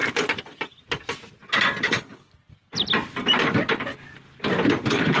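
Steel bars of a homemade mower-attachment frame clanking and rattling as they are worked into their mounting holes, in four bursts with short pauses between.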